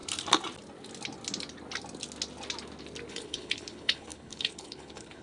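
Thin stream of water from an outdoor tap running over hands and vegetables being rubbed clean beneath it, with many small splashes and drips.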